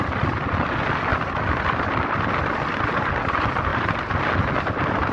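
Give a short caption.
Steady rushing wind noise on the microphone mixed with the road noise of a moving vehicle, even and unbroken throughout.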